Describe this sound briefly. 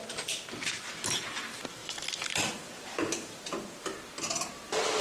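Irregular light clicks, snips and taps of sewing work at a sewing table, scissors and the sewing machine handled by hand.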